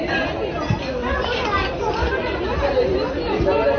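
Background chatter of several people talking, with no clear words.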